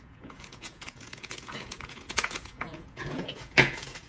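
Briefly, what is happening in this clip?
Crinkling and tearing of a blind-bag toy's plastic wrapper as it is pulled open.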